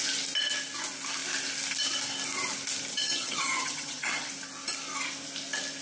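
Garlic cloves sizzling as they fry in hot oil with cumin and mustard seeds for a dal tadka (tempering), while a metal spoon stirs them and scrapes and clinks against the aluminium pan every second or so.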